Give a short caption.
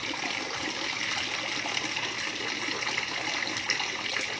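Steady trickling and bubbling of water in a small fish pond.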